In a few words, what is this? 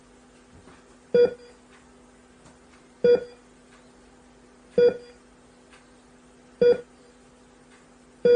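heart monitor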